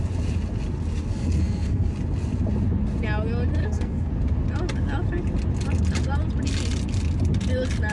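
Steady low road and engine rumble inside a moving car's cabin. A brief voice sound comes about three seconds in, and a run of light rustles and clicks from handling fills the second half.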